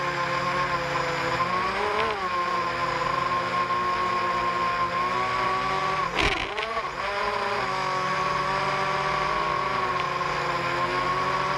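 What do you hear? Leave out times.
ZMR250 FPV racing quadcopter's brushless motors and propellers whining, heard from on board, the pitch dipping and climbing several times with the throttle.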